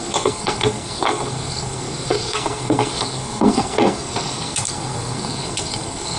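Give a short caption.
Scattered light clicks and knocks from handling the mower's plastic gas tank as it is lifted off the engine.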